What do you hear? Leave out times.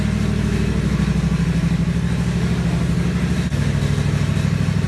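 Husqvarna zero-turn riding mower's engine running loud and steady while the mower is driven slowly.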